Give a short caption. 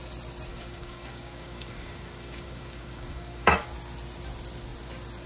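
Shami kababs shallow-frying in oil in a frying pan: a steady low sizzle with faint crackles.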